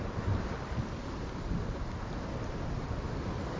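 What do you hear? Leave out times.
Ocean surf washing against rocks.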